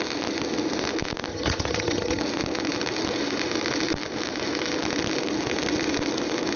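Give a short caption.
Stick-welding arc burning on a 4 mm electrode: a steady crackling hiss with frequent sharp pops.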